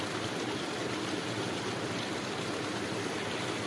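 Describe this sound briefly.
A stream running steadily: an even, unbroken rush of flowing water.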